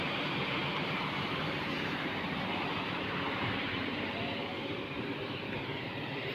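Kobelco SK350 hydraulic excavator's diesel engine running steadily as the machine holds and eases a heavy precast concrete U-drain section into place.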